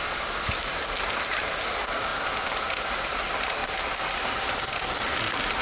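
Newborn puppies nursing and shuffling on bedding: many small soft clicks and rustles over a steady hiss.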